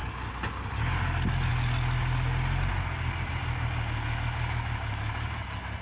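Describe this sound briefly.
Diesel engine of a loaded dump truck working as it crawls over rough, ploughed field ground, revving up and easing off several times.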